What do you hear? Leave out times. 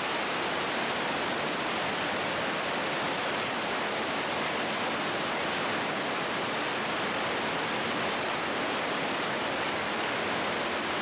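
Partnach river in spate after a rainstorm, rushing white water through the narrow limestone gorge with a waterfall pouring into it: a steady, unbroken rush of water.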